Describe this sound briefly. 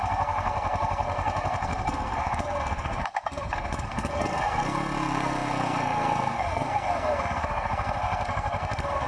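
1991 Suzuki GS400E's air-cooled 400 cc parallel-twin engine with a one-off silencer, heard from a camera mounted on the bike. It runs at low speed with small throttle changes.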